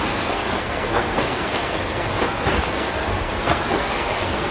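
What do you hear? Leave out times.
Water rushing and splashing as it pours out of the bottom of a turning Archimedes screw hydroelectric turbine into the river. A steady rush with small irregular splashes.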